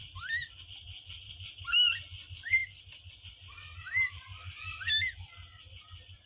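Newborn kittens mewing: about five short, thin, high-pitched squeaks, each rising in pitch, the loudest about one and a half seconds in.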